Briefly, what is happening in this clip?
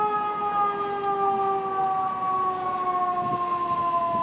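Fire truck's siren winding down, one long wail sliding slowly and steadily lower in pitch.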